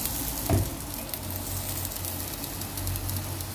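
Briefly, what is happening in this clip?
Crêpe batter hitting a hot, lightly oiled non-stick frying pan.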